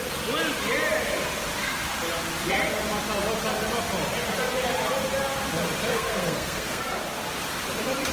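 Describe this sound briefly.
Steady rush of running water filling the space.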